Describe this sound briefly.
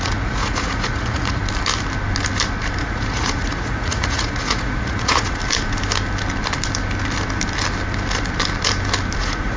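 A Shengshou kilominx puzzle being turned quickly by hand: irregular plastic clicks and clacks as its faces rotate and snap into place, over a steady faint electrical hum.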